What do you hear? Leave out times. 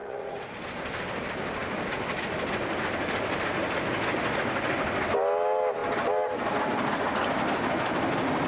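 A train passing close by.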